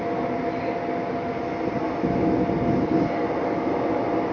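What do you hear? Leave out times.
Seoul Subway Line 9 train running, heard from inside the passenger car: a steady rumble of wheels on rail under a constant hum.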